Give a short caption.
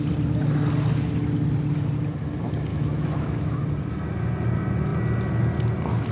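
Steady low motor drone, like a boat engine running.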